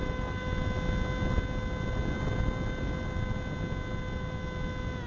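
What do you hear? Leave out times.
Zagi v4 flying wing's motor and propeller heard from the onboard camera.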